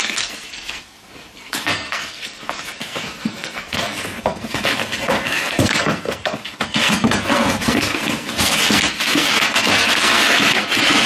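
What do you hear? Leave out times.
Box cutter blade scraping and slicing through a cardboard box, with the crinkle and knocks of the cardboard being handled.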